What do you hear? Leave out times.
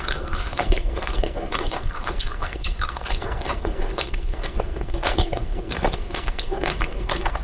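Close-up crunching and chewing of frozen ice bars dusted with matcha green tea powder: many irregular crisp crunches as the ice is bitten and ground between the teeth.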